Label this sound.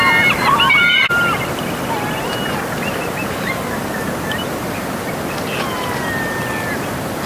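birds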